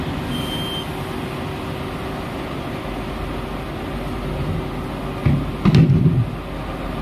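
Industrial bin washing machine running with its lid closed: a steady motor hum with a faint held tone. A loud burst of low thudding comes about five and a half seconds in, with a smaller one near the end.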